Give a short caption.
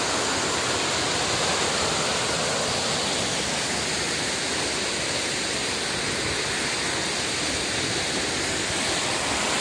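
Waterfall pouring steadily into a rocky plunge pool: an even, unbroken rush of falling water.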